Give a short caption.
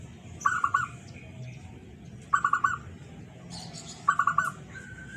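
Zebra dove (perkutut) singing.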